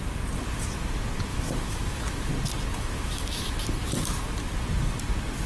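Scissors cutting through pattern paper: faint, irregular snips with the rustle of the paper sheet.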